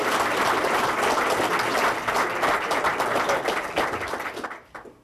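Audience applauding, a dense patter of many hands clapping that fades away about four and a half seconds in.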